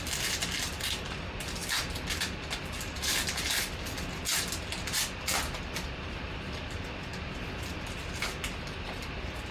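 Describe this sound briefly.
Foil wrapper of a 2020 Panini Chronicles basketball card pack crinkling and tearing as it is ripped open by hand.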